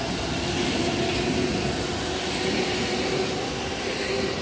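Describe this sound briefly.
Long Island Rail Road electric multiple-unit trains moving through the station.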